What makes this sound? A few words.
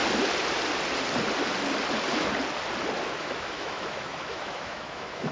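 water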